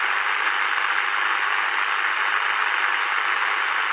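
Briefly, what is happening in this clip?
Sony ICF-SW10 shortwave receiver's speaker giving a steady hiss of static between stations while it is tuned, with a few short crackles.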